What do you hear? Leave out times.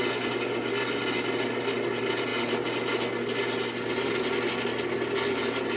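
Small metal lathe running, turning down a steel shaft to diameter: a steady motor and spindle hum with no change in speed.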